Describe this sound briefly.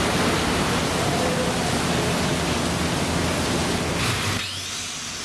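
Rain falling steadily.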